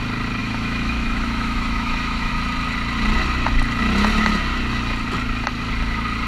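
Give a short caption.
CFMOTO ATV engine running at a steady pace over a rough, rocky trail.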